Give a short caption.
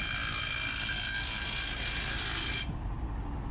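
Heavy machinery running steadily while a combine harvester is unloaded from a shipping container.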